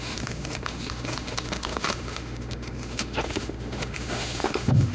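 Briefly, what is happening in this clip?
Thin plastic cassette packaging bag crinkling and rustling in short scattered crackles as it is handled and opened.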